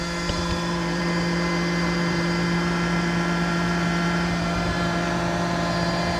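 CNC mill spindle running steadily at about 10,000 rpm while a 1/4-inch ball end mill profiles an aluminium plate: a steady machining whine made of several even tones. A brief knock right at the start.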